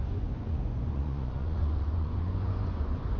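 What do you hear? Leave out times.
Road traffic passing: a steady mix of car engines and tyre noise.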